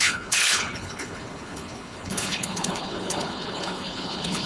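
Metal roller drive chain of a motorized bicycle rattling and clinking as it is handled and fed onto the sprocket, with two sharp jangles in the first second. A steady low hum comes in about halfway through.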